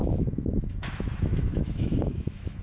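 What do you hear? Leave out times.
Wind buffeting the microphone in gusts over a faint steady low hum, with scattered clicks and metallic rattles from straps and trailer hardware as a hot tub is tied down on a utility trailer.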